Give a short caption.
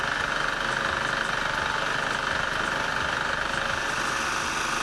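Small engine of a portable petrol generator running steadily.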